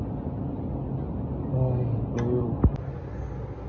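Steady low mechanical hum of running kitchen machinery, with a brief mumbled voice about two seconds in and a sharp knock shortly before three seconds.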